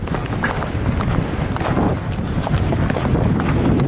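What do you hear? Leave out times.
Eventing mare galloping across grass, her hoofbeats a continuous rhythm, heard from the saddle through a helmet-mounted camera's microphone.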